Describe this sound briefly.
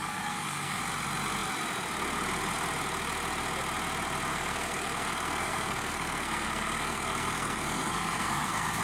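Belarus MTZ-1221 tractor's six-cylinder diesel engine running steadily as the tractor is driven through slush on a test of its front-wheel drive, which is not engaging.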